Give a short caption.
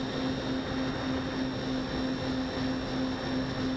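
Propeller-driven FPV aircraft's motor and propeller droning at a steady, constant speed, loud and close as if heard on board.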